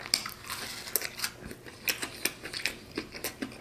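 Close-up chewing of a mouthful of fried chicken and cornbread waffle: wet mouth clicks and small crunches, irregular and several a second.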